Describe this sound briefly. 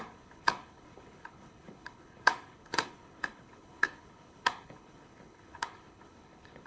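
Irregular small clicks and taps of a screwdriver and hard plastic parts as screws are taken out of a steam iron's plastic handle housing.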